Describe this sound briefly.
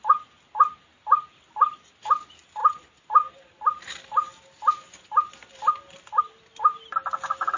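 White-breasted waterhen (ruak-ruak) calling.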